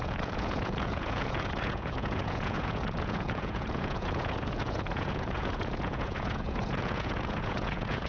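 Steady, loud wind rush buffeting the microphone of a touring motorcycle at road speed, over the motorcycle's engine and road noise.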